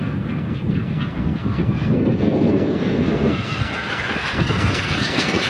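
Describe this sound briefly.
KingTech K-45G2 kerosene turbine of a Mini Avanti S RC jet in flight: a steady rushing jet noise.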